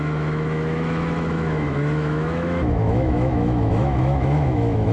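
2022 Lynx Boondocker snowmobile's two-stroke engine running as the sled climbs a trail, heard from the rider's seat. About three seconds in it gets louder and its pitch starts wavering up and down with the throttle.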